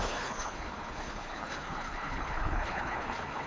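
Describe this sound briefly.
Tram running on its rails.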